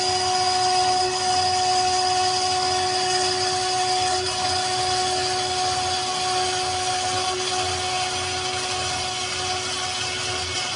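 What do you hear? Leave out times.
Horizontal metal-cutting bandsaw running, with its coolant flowing, as it cuts through a metal pipe bend.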